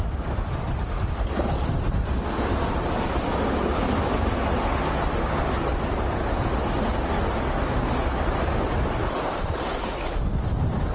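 Wind buffeting the microphone over the wash of sea waves breaking on a rocky shore, a steady noise that grows fuller about two and a half seconds in.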